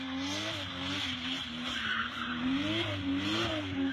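Car drifting: the engine revs rise and fall over and over as the tyres squeal in a long skid.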